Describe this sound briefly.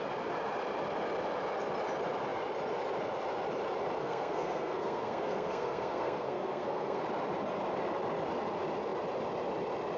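Freight train wagons, container flats and covered wagons, rolling past at speed: a loud, steady noise of steel wheels running on the rails.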